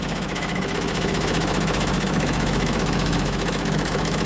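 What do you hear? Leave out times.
Pullmax reciprocating metal-shaping machine running steadily, its shrinking dies rapidly working a sheet-metal flange to shrink it; a quiet, continuous mechanical chatter over a low motor hum.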